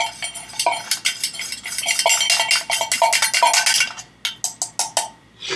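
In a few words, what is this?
stirring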